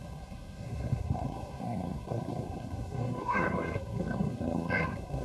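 Domestic cat purring faintly and close, a soft pulsing rumble, with two brief high cat calls in the second half.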